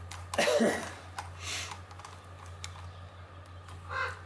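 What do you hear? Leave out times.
Screwdriver working the carburetor mounting screws on an Echo chainsaw: small irregular clicks and scrapes of the metal tool on the screws and housing.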